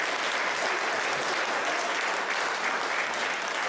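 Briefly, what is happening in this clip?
A crowd applauding: steady, dense clapping.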